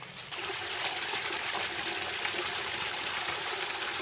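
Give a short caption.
Water gushing out of a pipe outlet and splashing into a concrete channel.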